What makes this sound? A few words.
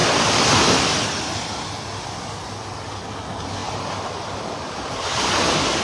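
ocean waves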